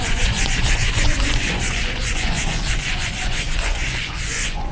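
Whiteboard duster rubbing rapidly back and forth across a whiteboard, wiping off marker writing in quick scrubbing strokes that stop near the end.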